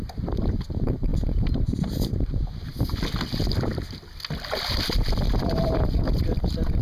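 Water splashing as a stingray thrashes while it is scooped into a landing net beside a boat, loudest around the middle, over a steady rumble of wind on the microphone.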